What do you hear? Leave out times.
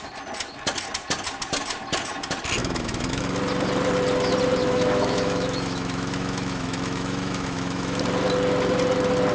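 A toy diesel-engine model starting up, driving a miniature sugarcane crusher by a belt. It rattles with quickening clicks.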